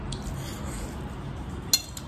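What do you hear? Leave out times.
Eating sounds.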